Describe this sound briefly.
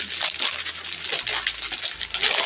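Plastic-packed suits rustling and crinkling as they are handled.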